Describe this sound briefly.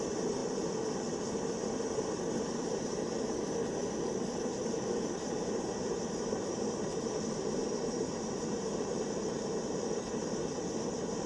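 Handheld gas-canister blowtorch burning with a steady hiss as its flame melts wax out of a glass jar.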